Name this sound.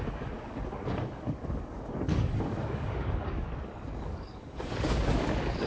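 thunder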